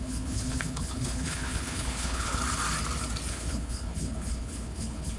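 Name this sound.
potter's wheel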